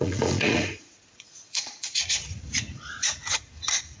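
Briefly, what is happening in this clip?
Metal clicks and light clatter of a 30-bore pistol's parts being handled and worked with pliers while its faulty trigger spring is adjusted.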